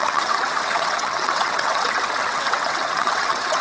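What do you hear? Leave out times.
Small creek running steadily through a narrow rock chute and splashing into a shallow pool.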